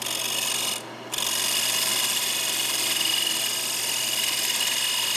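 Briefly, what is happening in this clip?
Wood lathe running with a steady hum while a turning tool cuts the outside of a spinning rectangular mahogany bowl blank.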